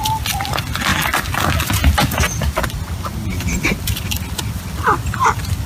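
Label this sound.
animal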